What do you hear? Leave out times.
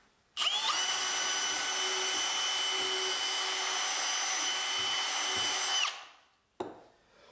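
Clicks and knocks of drill bits being handled in a plastic bit case and small wooden blocks being set on the workbench.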